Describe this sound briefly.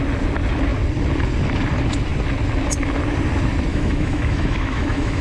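Steady rush of wind on the handlebar-mounted camera's microphone, mixed with the rumble and hum of a KHS 7500 enduro mountain bike's knobby tyres rolling fast down a dirt singletrack, with a few light clicks and rattles.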